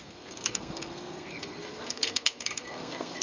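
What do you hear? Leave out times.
Scattered sharp metallic clicks and clinks of hand tools (a wrench and socket) working on the engine's mounting bolts in a garden tractor frame.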